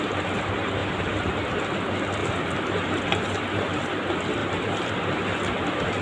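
Steady hiss of background noise with a faint low hum underneath and a single faint tick a little past the middle.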